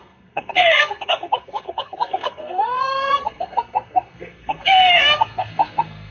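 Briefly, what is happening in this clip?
A man imitating farmyard fowl with his voice: a string of short gliding calls.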